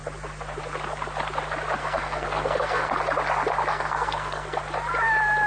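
A flock of birds chattering in dense, rapid clucking calls that swell to a peak midway and then thin out. About four and a half seconds in, a single long, drawn-out call with a slight downward slide begins.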